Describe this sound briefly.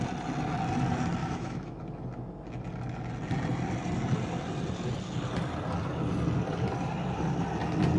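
HO scale model trains running along the track: the small electric motors and wheels whirring and scraping, getting louder and quieter as cars pass close.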